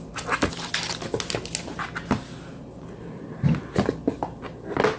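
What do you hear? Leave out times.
Apple iPhone XS Max cardboard retail box being handled and its lid pulled off, with scattered light taps, knocks and short scrapes of cardboard against hands and the table.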